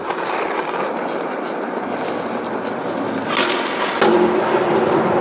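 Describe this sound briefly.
Skateboard wheels rolling steadily over concrete.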